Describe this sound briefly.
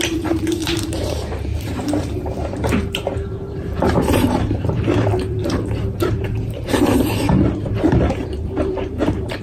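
Close-miked eating sounds of people eating rice and mutton curry by hand: chewing, wet smacking and crunchy bites. Many short sharp clicks come at irregular moments.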